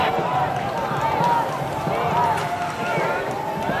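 Many people shouting and cheering at once, their voices overlapping with no clear words, during a dragon boat race.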